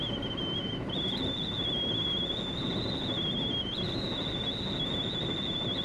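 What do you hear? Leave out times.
JR West commuter train running between stations, heard from inside the carriage: a steady rumble of wheels and running gear, with a high, slightly wavering whine that holds throughout and a few light knocks.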